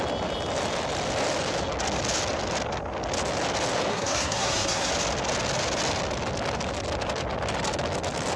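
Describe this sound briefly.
Loud, continuous wind buffeting the microphone of a moving camera in strong storm wind.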